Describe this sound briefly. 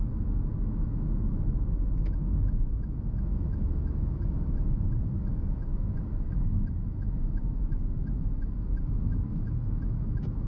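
Steady in-cabin road noise of a 2021 Perodua Ativa 1.0 Turbo cruising at speed: a low rumble of tyres and its turbocharged three-cylinder engine.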